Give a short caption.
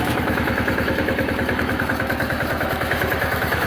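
Ford T-1000 garden tractor's replacement engine running steadily with a rapid, even exhaust beat.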